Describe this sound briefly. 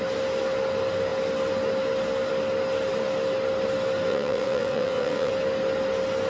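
A few faint ticks.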